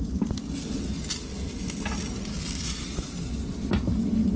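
Sausages and pork steak sizzling on a Weber Q gas grill, with a light click about half a second in and a sharper click near the end.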